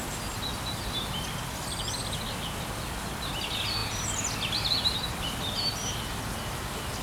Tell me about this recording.
On the Broad Walk in Regent's Park, London. Birds, runners, planes above, a fountain in the distance.